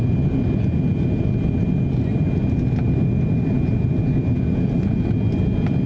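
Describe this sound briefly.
Steady cabin noise of an Airbus A340-600 on approach with flaps extended, its four Rolls-Royce Trent 500 engines and the airflow heard from inside the cabin: a constant low rumble with a steady high-pitched whine over it.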